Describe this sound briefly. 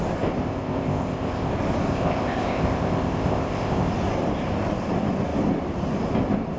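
Moscow Metro 81-775/776/777 "Moskva-2020" train running between stations, heard inside the passenger car: a steady rumble of wheels on rails.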